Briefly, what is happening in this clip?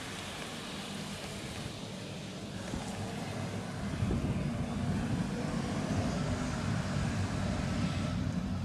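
Twin turbofan engines of a taxiing Embraer 190 airliner running at low power.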